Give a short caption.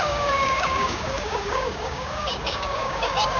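Radio-controlled boat's motor running with a high-pitched whine whose pitch steps and glides as the throttle changes, over a wash of water noise from the hull and spray.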